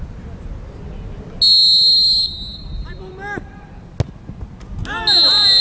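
Referee's whistle blown once, about one and a half seconds in, to start the penalty. A couple of seconds later comes a single sharp thud of the ball being kicked. Shouts follow, with a second whistle blast near the end as the penalty goes in.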